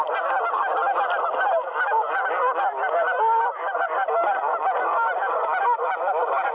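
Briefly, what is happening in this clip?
A large flock of Canada geese honking in a dense, continuous chorus.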